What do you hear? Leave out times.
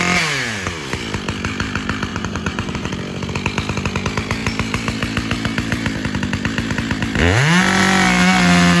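Makita (Sachs-Dolmar) two-stroke chainsaw idling with an even pulsing beat.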